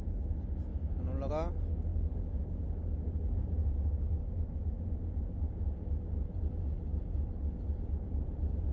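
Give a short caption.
Steady low rumble of a ship's engine running while the vessel is underway, heard on the open deck.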